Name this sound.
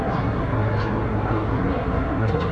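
sparrow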